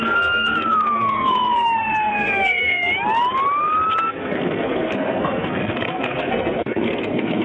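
Police car siren wailing, its pitch falling slowly and then rising again before it cuts off suddenly about four seconds in, leaving a steady rushing noise.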